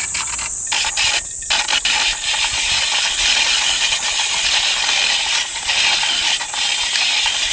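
Hand-cranked shaved-ice machine shaving a block of ice: a steady scraping hiss of the blade cutting ice, broken by small irregular crackles.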